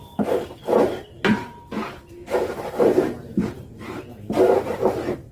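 A flat wooden paddle scraping and stirring garri (grated cassava) as it dry-fries in a wide pan, in a steady rhythm of about two scraping strokes a second.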